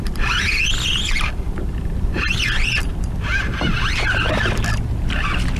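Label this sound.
fishing reel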